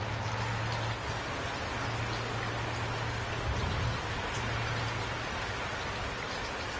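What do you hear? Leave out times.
Steady rain falling, with a few brief low thumps now and then.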